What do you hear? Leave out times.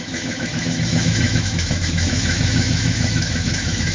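1969 Pontiac GTO's 428 big-block V8 with headers and Flowmaster mufflers, cold-started after sitting five days.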